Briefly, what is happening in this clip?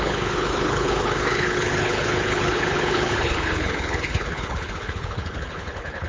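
Freshly refurbished Kohler Command 17.5 hp lawn tractor engine running steadily on a test stand.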